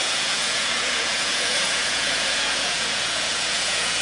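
Standing steam locomotive letting off steam, a steady, even hiss.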